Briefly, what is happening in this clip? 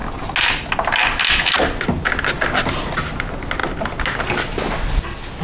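Plastic electrical connectors on an engine's wiring loom being unplugged and plugged into different sockets by hand: irregular clicks, clatters and rustles of wiring being handled.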